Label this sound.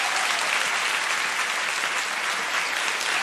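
applause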